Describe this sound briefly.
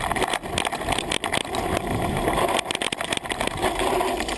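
A mountain bike ridden fast down a rough dirt woodland trail: a steady rush of wind on the microphone with constant rattles and knocks from the bike jolting over the ground.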